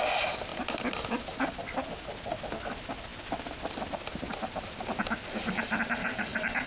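Domestic ducks calling while feeding, with a rapid series of quacks near the end.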